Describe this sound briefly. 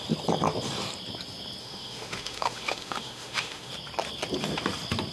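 Raccoons eating dry cat food and shuffling about on a wooden deck: scattered clicks and knocks.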